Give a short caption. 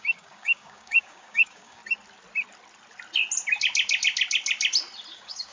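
Pied avocet calling.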